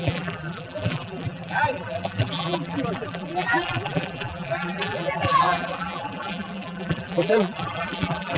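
Footnet ball kicked and bouncing on a clay court: sharp single knocks scattered through, coming closer together near the end, among players' voices.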